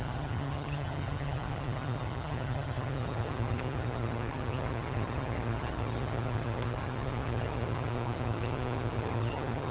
Sound effects > Animals
peaceful atmosphere and animal sounds
animals, amazonia, birds, naturaleza, nature